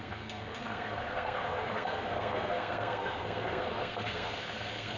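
Puri deep-frying in hot oil in a kadhai: a steady sizzle with a few crackles, swelling slightly about a second in as the puri is pressed under with a slotted spoon.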